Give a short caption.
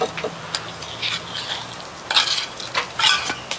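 Metal spoon scraping canned tuna out of tin cans and tapping against the cans and a glazed clay bowl, in irregular scrapes and clinks.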